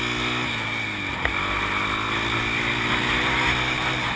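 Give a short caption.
A sport quad (ATV) engine runs under throttle on a dirt track. Its pitch climbs and drops again and again as the rider accelerates and shifts.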